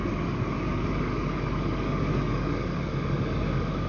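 JCB TM telescopic wheel loader's diesel engine running steadily, a continuous mechanical drone.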